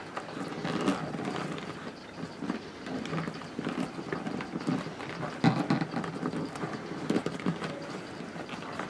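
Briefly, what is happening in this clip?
Rolled newspaper tubes rustling and tapping against a cling-film-wrapped plastic basin as they are joined and woven by hand, in irregular light clicks and rustles.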